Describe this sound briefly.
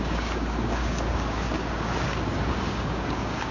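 Steady wash of low surf with wind rumbling on the microphone, and faint short high chirps from birds now and then.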